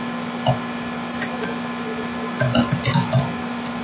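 Typing on a computer keyboard: a single keystroke near the start, then a few short bursts of keys, the longest about three seconds in.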